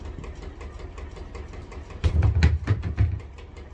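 A kick landing on a vinyl karate punching bag: one heavy thud a little over two seconds in, followed by three or four weaker thumps within the next second. Before it, a steady low mechanical running sound with rapid regular ticking.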